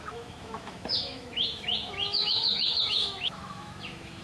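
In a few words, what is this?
bird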